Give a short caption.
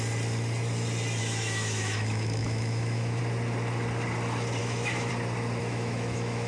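Carriage-type circular sawmill running.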